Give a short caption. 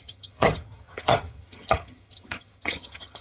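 A blade chopping through a large fish on a hard surface: about six sharp, irregularly spaced strikes.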